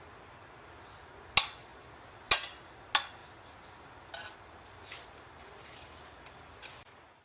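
Metal spoon clinking against a skillet as cornbread dressing is stirred and scooped: three sharp clinks, then four softer ones about a second apart, before the sound cuts off suddenly near the end.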